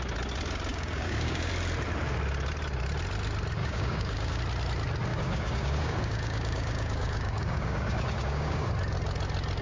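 Soviet V-55 V12 tank diesel running on a test stand on starting fluid sprayed into its intake, loud and uneven, its speed rising and falling. It will not run on its own fuel because air is getting into the fuel system.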